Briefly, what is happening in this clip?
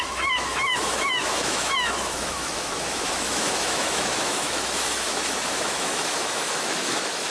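Sea waves surging and breaking against rocky cliffs, a steady wash of surf.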